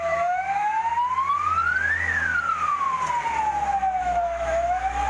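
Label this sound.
fire truck siren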